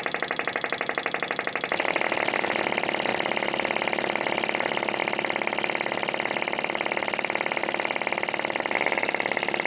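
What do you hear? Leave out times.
Prototype Solar flame licker (vacuum) engine being started and running: a few slow, separate clicks as the flywheel is pushed by hand.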